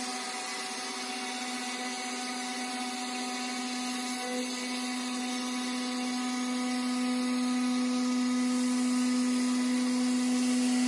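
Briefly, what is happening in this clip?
A woodworking CNC router's spindle motor runs with a steady whine while its bit cuts a groove into a wooden board.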